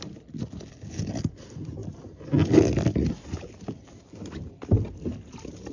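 Rope being pulled and knotted onto a D-ring of an inflatable tent's base from an inflatable kayak: irregular rubbing and scraping of the line and hands against the inflated PVC tubes, with a short knock about four and a half seconds in.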